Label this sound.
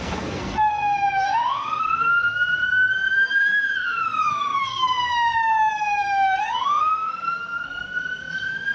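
siren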